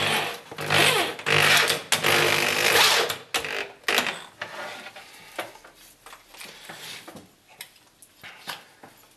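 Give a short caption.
Electric drill with a 45 mm hole saw cutting a hole through a polyethylene sheet.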